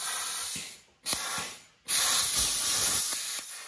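Plasma cutter cutting through a steel tube: a loud, steady hiss of air and arc, broken off briefly twice, about a second and two seconds in, and easing off near the end.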